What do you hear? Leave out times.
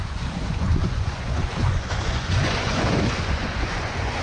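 Small waves washing in over boulders and hissing as the foam drains back between the rocks, with wind buffeting the microphone.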